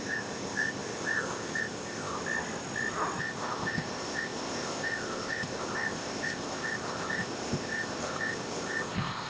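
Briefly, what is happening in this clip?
Insects calling: a steady high-pitched drone.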